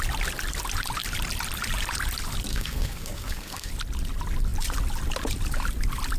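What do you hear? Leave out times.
Water splashing and trickling in a shallow muddy pool as stranded fish flap in it: many small, irregular splashes over a steady low rumble.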